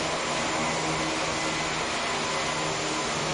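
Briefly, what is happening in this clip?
Steady, loud industrial machinery noise with a faint low hum under it and no let-up.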